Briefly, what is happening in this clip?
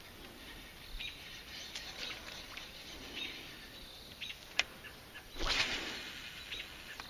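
Small birds chirping on and off.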